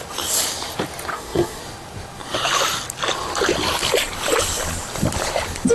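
A hooked fish splashing and thrashing at the water's surface beside a boat, in irregular bursts with scattered clicks and knocks.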